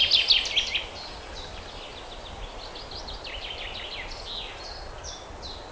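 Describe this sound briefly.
Songbird singing.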